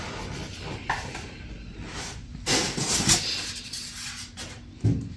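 Handling noise from a white foam packing tray: foam rubbing and scraping under hands, with a louder scrape about two and a half seconds in and a couple of short knocks.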